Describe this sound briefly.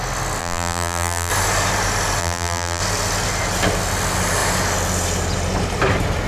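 Diesel engines of Hyundai dump trucks running steadily while they tip loads of dirt from raised beds. Scattered knocks and clanks are heard, along with thin high squeaks that glide up and down.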